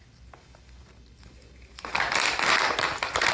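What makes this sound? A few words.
snack bag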